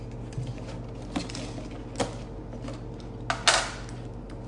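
Clear sticky tape pulled off a roll and torn, with paper crackling as it is taped around a plastic bottle: a few sharp crackles, the loudest a little before the end, over a faint steady hum.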